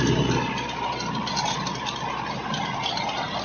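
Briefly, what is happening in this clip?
Mahindra 475 DI tractor's diesel engine running under load while pulling a rotavator through hard soil.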